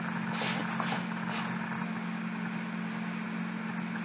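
Handheld whiteboard eraser wiping across the board: three soft swishes about half a second apart in the first two seconds, over a steady low hum.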